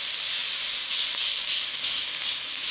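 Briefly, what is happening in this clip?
Pieces of lamb saddle sizzling steadily on a hot ridged grill pan as the meat sears. A few sharp clicks come from the metal tongs as the pieces are placed and turned.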